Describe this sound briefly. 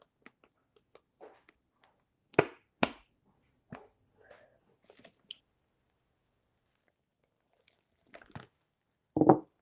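Kitchen handling sounds of pastry work: a silicone mould of frozen raspberry inserts being handled and the inserts lifted out.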